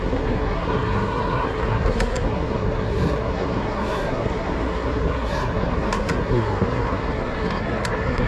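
Wind rushing over the microphone and tyre rumble on asphalt from an electric scooter moving at about 23 km/h, a steady noise with a few light clicks.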